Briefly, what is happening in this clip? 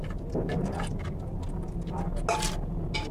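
Metal ladle stirring a thick curry in a pressure cooker: soft scrapes and a few light clicks of metal on metal.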